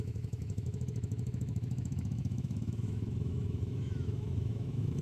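Small dirt bike engine running steadily at low throttle close by, its pitch rising a little near the end as it picks up revs.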